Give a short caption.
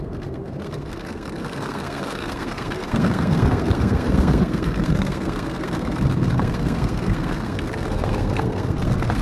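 Jeep Wrangler JKU's V6 engine running as it crawls over a rocky dirt trail. Rain on the body and tyres on gravel add a steady noise.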